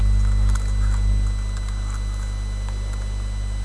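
Steady low electrical hum on the recording, a little louder for about the first second and a half. Over it come a few faint computer-keyboard clicks as a command is typed.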